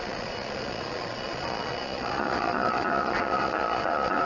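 TIG welding arc on a pipe joint: a steady hiss, then, about halfway in, a buzzing that pulses about three times a second.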